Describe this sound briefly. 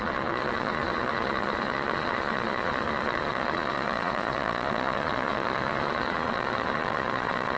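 Scania R560's V8 diesel idling steadily, heard close up.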